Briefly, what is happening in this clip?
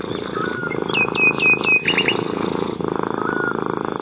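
Domestic cat purring steadily and loudly, with regular short breaks.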